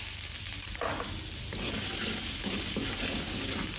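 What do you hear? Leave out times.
Spice paste, cooked the night before, being re-fried and sizzling in oil in an aluminium wok. A metal spatula stirs it and clicks and scrapes against the pan.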